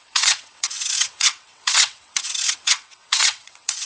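Ricoh 35mm SLR with a vertical-travel curtain shutter, fired at 1/125 s and wound on three times in a row, about a second and a half apart. Each cycle is a sharp shutter click with a low thud, followed by the short rasp of the film-advance lever being wound to re-cock the shutter.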